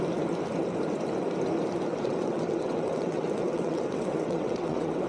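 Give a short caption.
Steady rain falling on a corrugated tin roof, an even, unbroken patter.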